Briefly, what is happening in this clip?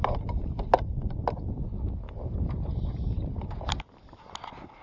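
Wind rumbling on the microphone over lapping water at a small inflatable fishing boat, with a few sharp clicks and knocks.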